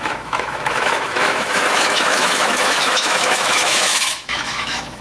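Dry farfalle (bow tie pasta) pouring from its box into a stainless steel pot of water: a dense, steady rattle of many small hard pieces that stops about four and a half seconds in.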